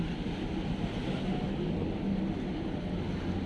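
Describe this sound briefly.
A motor launch's engine running steadily with a low hum, over a steady rush of wind and water.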